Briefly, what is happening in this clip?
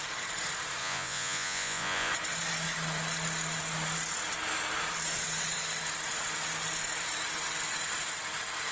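Belt-driven wood lathe running steadily while a hand-held turning chisel cuts a spinning wooden bed leg, giving a continuous hiss of shavings over a low hum that comes and goes.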